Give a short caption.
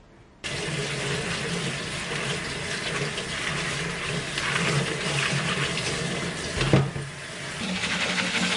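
Kitchen tap running onto soybean sprouts in a plastic colander as they are rinsed and picked through by hand.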